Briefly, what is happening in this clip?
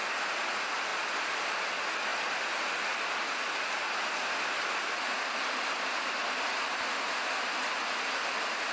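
Steady rain falling, an even hiss that doesn't change.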